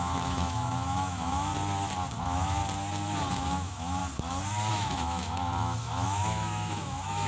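Mitsubishi TU33 backpack brush cutter's two-stroke engine running hard while cutting tall grass, its pitch sagging and recovering every second or so as the line meets the grass. A steady high whine runs over the engine note.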